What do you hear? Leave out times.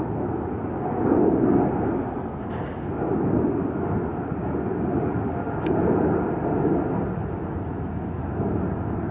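Jet airliner engine noise.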